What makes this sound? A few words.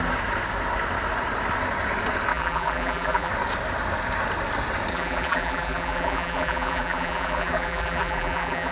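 ambience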